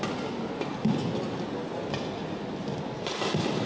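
Badminton rackets striking the shuttlecock in a fast doubles rally: a string of sharp hits, roughly one every half second to a second, the loudest about a second in, over steady arena background noise.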